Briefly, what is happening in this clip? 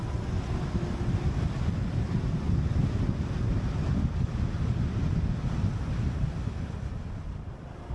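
Strong wind buffeting on an action camera's microphone, a loud fluctuating low rumble, with a faint engine note rising and falling beneath it a few times.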